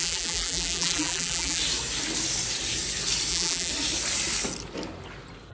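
Tap water running into a wash basin and splashing over a hand rubbing the bowl as it is rinsed. The water stops suddenly about three-quarters of the way through.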